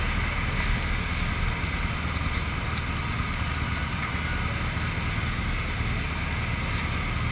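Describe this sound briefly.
Town-street traffic noise around a stopped motorcycle.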